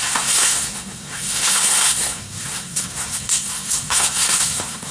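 Packing material rustling and crinkling as a gift is unwrapped by hand, with a couple of sharper crackles about three and a half and four seconds in.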